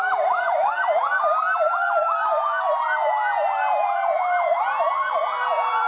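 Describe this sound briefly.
Many fire engine sirens sounding together as a column of fire trucks drives past.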